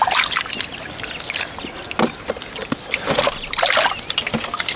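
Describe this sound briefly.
Irregular splashing and sloshing in shallow muddy water, in short bursts, as hands grab catfish and bare feet wade through the pit.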